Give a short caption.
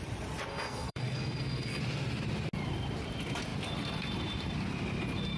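Busy street traffic.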